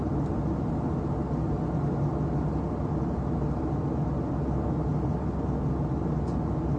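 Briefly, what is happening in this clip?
Steady in-flight cabin roar of a Boeing 757-232 airliner: a low, unchanging rush of airflow and engine noise heard from inside the passenger cabin.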